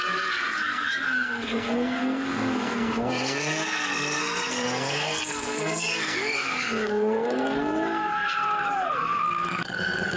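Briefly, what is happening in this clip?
Cars doing donuts on asphalt: engines revving up and down over and over while the tyres squeal loudly.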